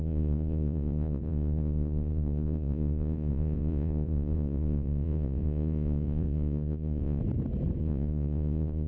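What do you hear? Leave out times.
Mazda MX-5 roadster driven hard with the top down: a loud, steady roar of wind buffeting the microphone over the engine and road noise, with no clear change in pitch.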